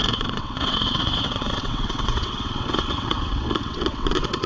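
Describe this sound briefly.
KTM enduro motorcycle engine running under throttle along a rough dirt track, its pitch stepping up and down with throttle and gear changes.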